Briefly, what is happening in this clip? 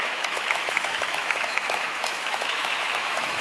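Audience applauding, a dense patter of many hands clapping with sharper single claps standing out.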